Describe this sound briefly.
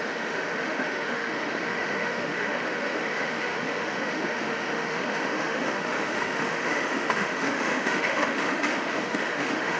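Loaded covered hopper cars of a freight train rolling past steadily: continuous wheel-on-rail rumble with clickety-clack from the wheels over the rail joints and a steady high-pitched wheel squeal.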